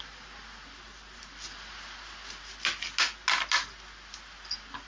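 Kitchen knife clicking against a plastic cutting board as a lemon is cut: a cluster of sharp clicks about two and a half seconds in and one more click near the end.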